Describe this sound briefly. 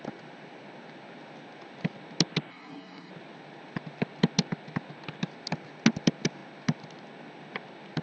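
Computer keyboard keystrokes clicking in irregular bursts separated by pauses as text is typed, over a steady faint hiss.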